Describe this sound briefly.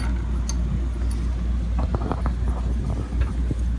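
Light clicks and small metallic rattles of tools being handled on a jeweller's bench, over a steady low hum.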